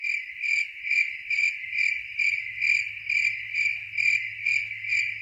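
A cricket chirping, one high note pulsing evenly about two to three times a second.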